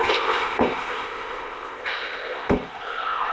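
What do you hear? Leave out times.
Ice hockey play right at the goal: several sharp clacks of sticks and puck over a steady wash of rink noise.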